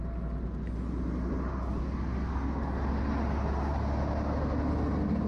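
Road traffic: a motor vehicle passing close by, its noise swelling to a peak about four and a half seconds in and then easing, over a steady low rumble.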